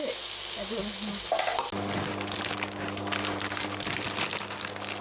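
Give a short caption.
Chopped onions and garlic sizzling in hot oil in a wok.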